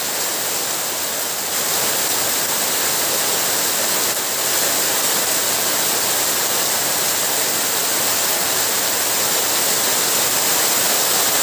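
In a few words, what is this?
rain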